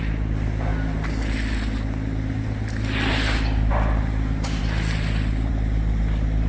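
Diesel engines of a moored car ferry running at a steady idle: a low, even drone made of several steady tones. Short hissing swells come and go every second or two.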